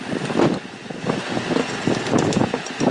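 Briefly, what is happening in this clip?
A hand brush scrubbing the rotor shaft and end housing of an old electric water pump motor: uneven rough scrubbing strokes.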